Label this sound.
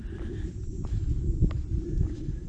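footsteps, wind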